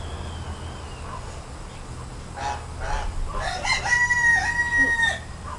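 A rooster crowing once, about four seconds in: a long held call of over a second with a brief dip in the middle, after a few fainter short calls.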